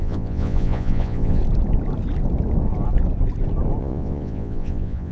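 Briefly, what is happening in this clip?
Wind rumbling steadily on the microphone, with small waves lapping against the rock shore of the lake.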